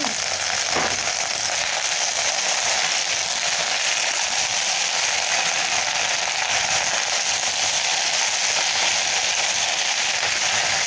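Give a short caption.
Choy sum and tofu sizzling in oil in a non-stick pan while being stir-fried, with a wooden spatula clicking and scraping against the pan now and then.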